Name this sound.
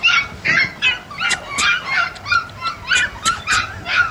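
puppy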